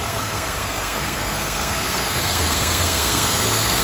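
Rolyspray R168E-30 HTP sprayer running steadily: a 2 HP electric motor turning a V-belt-driven three-piston pump, with a low hum under the hiss of its high-pressure water jet. The hiss grows a little louder about halfway through.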